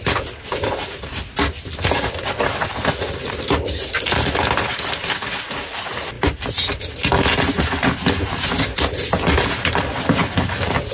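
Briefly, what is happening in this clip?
Dyed gym chalk blocks crushed and crumbled by hand, one block after another: irregular dry crunches and snaps as the chunks break, with softer gritty crumbling of chalk pieces and powder between them.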